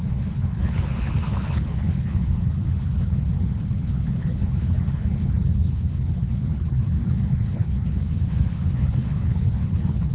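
Fishing trawler's engine running, a steady low rumble as the boat passes. A brief hiss about a second in.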